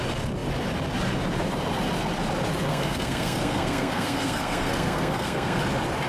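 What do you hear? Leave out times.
Container flat wagons of an intermodal freight train rolling past, the wheels running on the rails with a loud, steady noise.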